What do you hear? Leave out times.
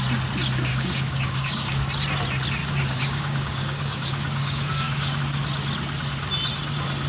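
Outdoor ambience: a steady low drone like a distant engine, under many short high-pitched chirps scattered throughout.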